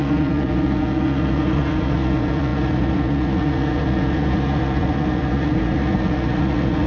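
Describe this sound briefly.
Aprilia SR 50 scooter's 50 cc two-stroke engine through a LeoVince TT exhaust, held at steady high revs under way.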